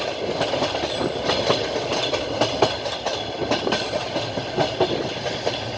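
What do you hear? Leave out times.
Passenger train carriage running along the track, its wheels clacking irregularly over rail joints above a steady rolling rumble.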